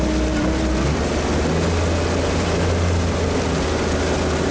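Water rushing and splashing around a person being towed on his belly across a lake, over a steady low engine drone from the towing vehicle. The engine's tone shifts about a second in, as the tow takes up.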